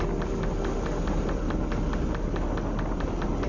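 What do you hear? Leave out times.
Motorbike riding along a road: its engine running steadily under rumbling road and wind noise.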